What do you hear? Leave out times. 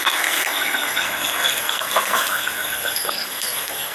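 Cats and kittens eating fish scraps from a plate, small clicking and smacking chewing sounds scattered throughout, with faint bird chirps in the background.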